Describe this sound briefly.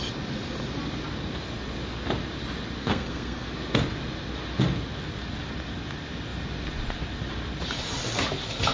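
Steady hum and rumble of factory machinery in an oil filter plant.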